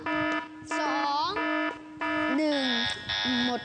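Quiz-show countdown timer beeping in repeated, evenly spaced buzzer-like tones over a steady low hum as the last seconds run out.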